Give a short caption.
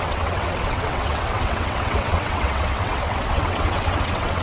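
A creek running steadily, an even, unbroken wash of water noise, with a low steady rumble underneath.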